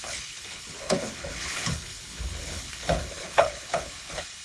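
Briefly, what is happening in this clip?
Ramen noodles and mixed vegetables sizzling in a stainless-steel frying pan as they are stirred and tossed: a steady frying hiss with frequent sharp clicks and scrapes of the utensil against the pan.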